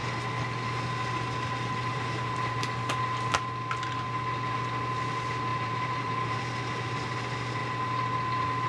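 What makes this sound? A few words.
machine hum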